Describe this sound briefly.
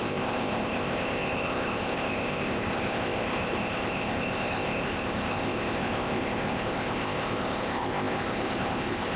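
Boeing 787-9 jet airliner taking off, its twin jet engines at takeoff thrust: a loud, steady rush of jet noise with a high, steady whine over it.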